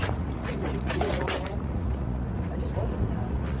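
Steady low rumble of street traffic, with faint voices talking and a few light clicks, and a voice saying "Oh" near the end.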